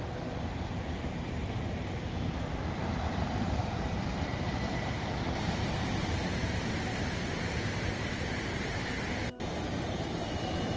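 Ocean surf breaking and washing up on a sandy beach: a steady rush of waves that swells a little midway, with a brief dropout about nine and a half seconds in.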